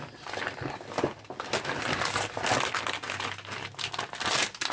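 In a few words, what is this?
plastic bag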